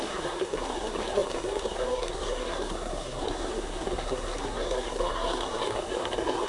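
Petrol pouring steadily from an upturned 3-litre canister through a self-venting safety pour spout into the fuel tank of a Black+Decker BXGNi2200E inverter generator.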